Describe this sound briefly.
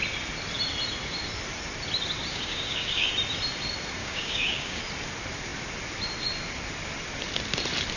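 Small birds singing in the open, a string of short chirps and trills over a steady outdoor hiss.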